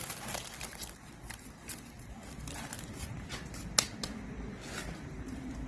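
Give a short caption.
Grill-charred banana leaves crinkling and tearing as hands pull open a leaf-wrapped parcel, in uneven bouts of rustling.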